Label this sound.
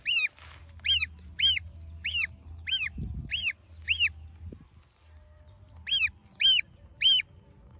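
gosling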